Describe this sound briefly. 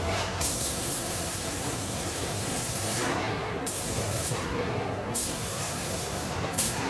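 Robotic factory machinery: a steady hiss like spraying air, with several sweeping whooshes.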